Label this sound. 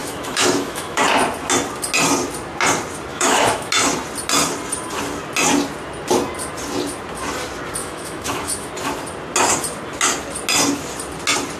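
skimmer and pan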